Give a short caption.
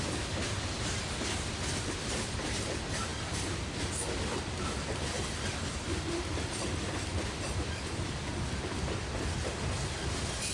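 Loaded coal hopper cars of a long freight train rolling past: a steady rumble of steel wheels with clickety-clack over the rail joints and many small clicks.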